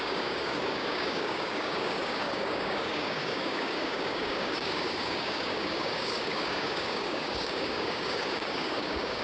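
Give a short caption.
Shallow creek water rushing steadily over a rocky riffle close by.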